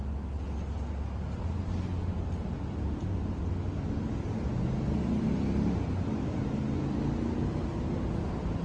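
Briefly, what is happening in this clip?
City road traffic.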